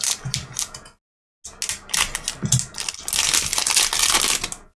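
A Topps Gypsy Queen baseball card pack's wrapper being torn open and crinkled by hand. There is a short spell of crackling, a brief pause, then about three seconds of denser crinkling and tearing.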